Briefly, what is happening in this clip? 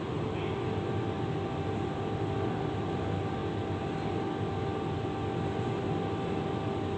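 Steady din of a shopping-mall amusement area: an even wash of noise with a constant machine hum underneath, unchanging throughout.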